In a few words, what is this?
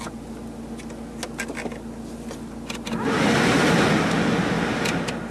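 car blower fan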